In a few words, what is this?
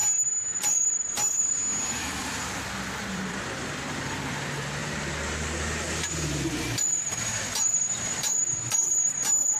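hammer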